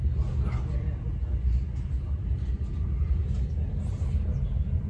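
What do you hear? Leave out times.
Steady low rumble of a passenger ferry under way at sea, with faint voices in the background.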